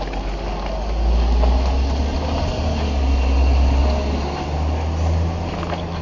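Low rumble of wind and road noise on a moving action camera during a street ride. A sharp click or knock comes near the end.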